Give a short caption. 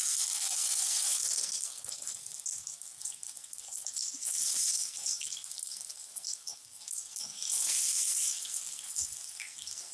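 Egg-coated rohu fish pieces deep-frying in hot oil in a kadai: a steady crackling sizzle.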